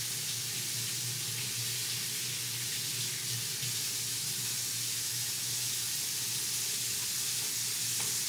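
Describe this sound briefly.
Kitchen tap running steadily, a constant hiss of water as snow crab legs are rinsed under it.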